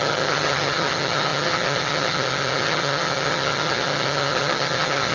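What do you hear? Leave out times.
Motorcycle engine running at highway speed.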